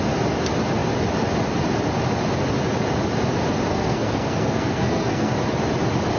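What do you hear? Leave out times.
Steady, unbroken roar of an aircraft in flight, jet engine and rushing air noise heard from inside a tanker aircraft during boom refueling.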